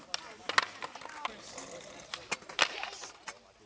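Skateboard on asphalt: a string of sharp wooden clacks as the board's tail snaps and the board lands during flat-ground tricks, about six loud hits in four seconds, with the loudest near the start and about three seconds in.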